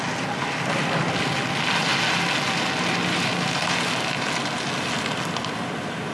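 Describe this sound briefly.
Outdoor ambience of steady distant traffic hum with some wind, and a few faint ticks.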